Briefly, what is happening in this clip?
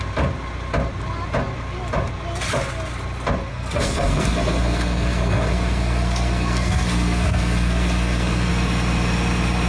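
Rear-loader garbage truck idling.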